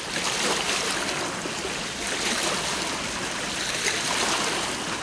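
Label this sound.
water waves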